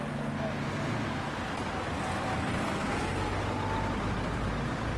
Soundscapes > Urban
Splott - Ambience Busy Traffic Voices Footsteps Birds Bikes - Splott Road
splott, fieldrecording